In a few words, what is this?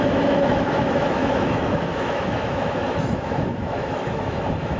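diesel locomotive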